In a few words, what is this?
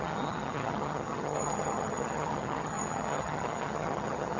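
bird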